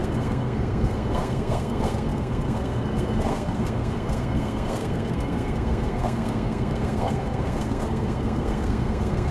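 Steady, loud engine and airflow noise in the flight deck of a Boeing 747-400 freighter, with a constant low hum under it.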